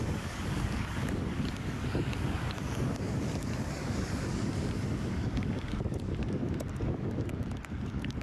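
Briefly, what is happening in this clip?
Boeing 747's four jet engines running as the airliner lands and rolls out on a wet runway, with heavy wind buffeting on the microphone.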